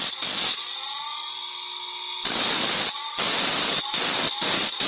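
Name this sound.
bench grinder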